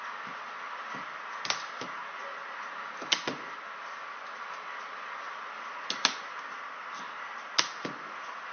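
Sharp clicks, mostly in close pairs, four times over a steady hum.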